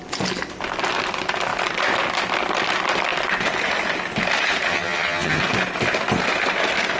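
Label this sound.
shaker bottle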